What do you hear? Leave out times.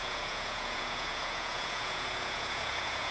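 DAF XF105's Paccar MX 460 six-cylinder diesel engine idling steadily, heard from outside the truck.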